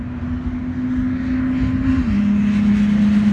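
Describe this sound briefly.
Street-racing car engine running hard. Its pitch falls away.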